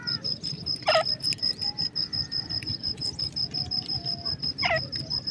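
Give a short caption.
A cricket trilling steadily in a fast pulsing rhythm, high-pitched and unbroken.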